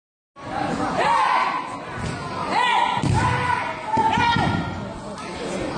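Hapkido sparring on a mat: loud shouts ring out, and a body lands on the mat with a heavy thud about three seconds in as one practitioner is thrown down.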